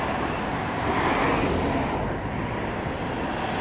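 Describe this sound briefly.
Vehicles passing in turn.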